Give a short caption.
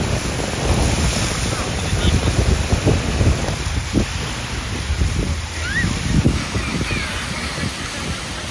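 Small waves washing onto a beach.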